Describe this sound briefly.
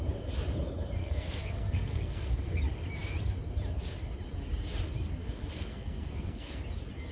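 Baitcasting reel cranked during a jerkbait retrieve.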